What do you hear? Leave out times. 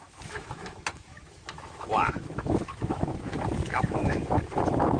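A gill net being hauled by hand over the side of a boat on a windy river, with wind buffeting the microphone throughout.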